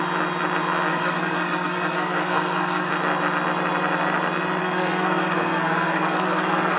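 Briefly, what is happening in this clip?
A tricopter's three electric motors and propellers whirring steadily in flight, heard close up from the camera mounted on it.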